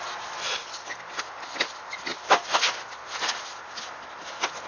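Small scattered metal ticks and scrapes, about half a dozen at irregular intervals, as a small screwdriver pries at the stubborn retaining ring around a ratchet wrench's head.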